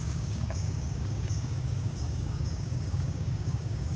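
Outdoor ambience: a steady low rumble, with short high chirps repeating over and over above it.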